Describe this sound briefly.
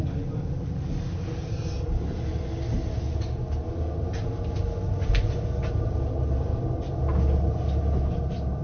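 A steady low rumble, with scattered clicks and knocks as a wooden interior door is handled and opened.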